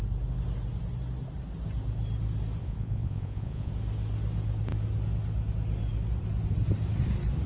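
Boat engine running with a steady low hum, under wind and water noise.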